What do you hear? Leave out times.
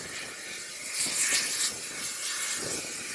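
Thermite rail-welding gear at work at a rail joint: a steady roaring hiss of running machinery.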